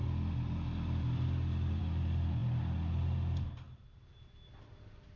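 Honda CB650R's inline-four engine idling steadily, then cutting off abruptly just under three and a half seconds in as it is switched off, with a click at the moment it stops.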